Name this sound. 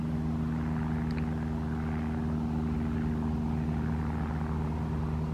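engine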